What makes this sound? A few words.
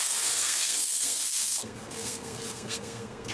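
spray hose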